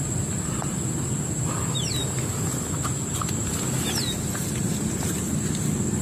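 A bird gives a short falling whistle about every two seconds over a steady high-pitched whine and a low rumble, with a single sharp click about a second in.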